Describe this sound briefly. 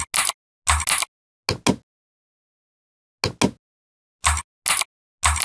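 Computer mouse and keyboard clicks, mostly in quick pairs with pauses between.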